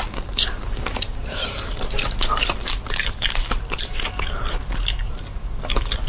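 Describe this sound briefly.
Close-miked eating of spicy braised crayfish: shells crackling and crunching as they are pulled apart by hand, with chewing. The crackles come in quick, irregular bursts.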